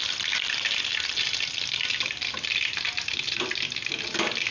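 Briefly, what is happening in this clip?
Battered banana fritters (pisang goreng) deep-frying in hot oil in a wok: a dense sizzle full of crackles.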